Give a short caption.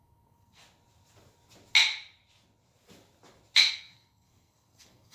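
Nunchaku swung hard through a kata.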